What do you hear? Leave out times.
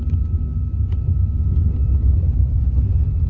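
Car driving on a wet road, heard from inside the cabin: a steady low rumble of engine and tyres.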